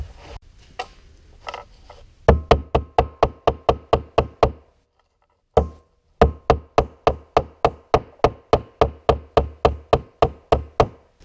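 A hammer rapidly tapping a steel wood chisel, chopping a slot into a small board. It comes in two runs of quick strikes, about five a second, with a short break between them, and each strike has a slight ring.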